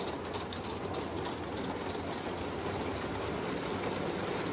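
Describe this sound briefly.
A live-steam model steam locomotive and its train running along the track.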